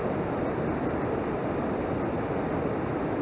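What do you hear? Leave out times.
Steady, even rushing noise with no distinct events, of the kind made by wind on the microphone or moving water.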